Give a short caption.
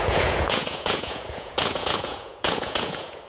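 Pistol shots from a 9 mm Canik METE SFT Pro: a string of fast shots, mostly in quick pairs.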